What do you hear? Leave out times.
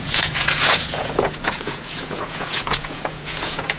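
Soft, irregular rustles and light footsteps of people moving about, over a faint steady low hum.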